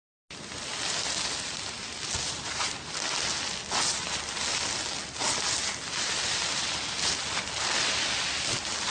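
Crunchy foam-bead slime being squeezed and pulled apart by hand, giving a dense, continuous crackling of many small pops. It starts about half a second in.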